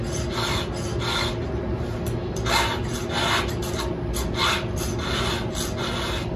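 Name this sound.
file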